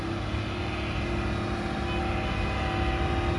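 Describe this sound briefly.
The diesel engine of a loaded Eicher ten-wheel dump truck pulling away on a muddy track.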